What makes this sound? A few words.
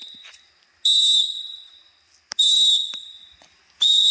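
whistle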